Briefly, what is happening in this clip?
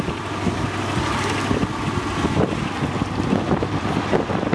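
Strong wind buffeting the camera microphone: a loud, continuous, fluttering low rumble.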